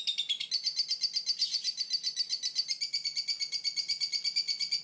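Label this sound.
lovebird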